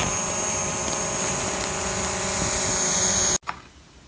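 DJI Mavic Pro quadcopter drone in flight, its propellers giving a steady buzzing hum with a high whine above it. The sound cuts off abruptly near the end.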